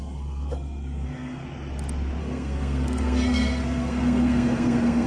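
A motor vehicle's engine running close by, growing louder over the first few seconds and then holding steady.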